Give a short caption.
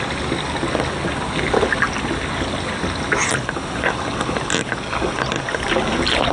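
Water running from a hose into a sailboat's deck fill to refill the water tank, a steady rush with scattered knocks and clunks of handling.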